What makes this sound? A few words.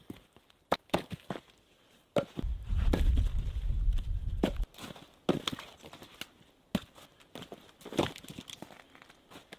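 firewood logs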